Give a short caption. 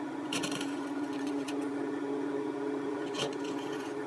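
Hand-pushed carving gouges paring mahogany while carving a shell, giving irregular sharp clicks and short scraping cuts. A steady electrical hum runs underneath.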